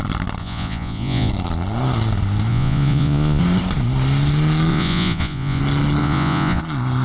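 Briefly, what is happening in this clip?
Rally cars at full throttle on a gravel stage.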